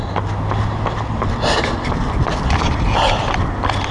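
Running footsteps on an asphalt road, about three strides a second, over a steady low rumble of wind and handling noise on the handheld camera, with a couple of breaths.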